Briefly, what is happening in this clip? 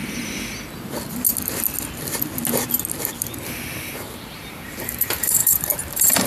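Dachshund digging in loose garden soil, its paws scratching and scattering earth, with the metal tags on its collar jingling.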